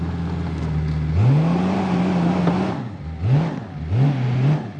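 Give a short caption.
CASE 1150E crawler dozer's diesel engine pushing out pine stumps.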